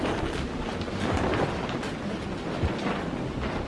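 Storm wind and rain buffeting a shelter's plastic sheeting walls: a steady rush with scattered crackling flaps of the plastic.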